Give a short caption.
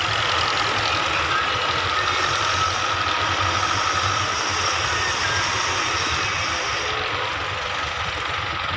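Diesel engines of several Belarus 510 tractors running steadily as they work in the sand.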